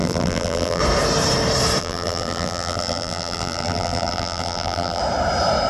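Radio-controlled OV-10 Bronco model flying past: its twin electric-driven propellers buzz under a simulated turboprop whine from the onboard sound module. The steady multi-tone whine slowly fades.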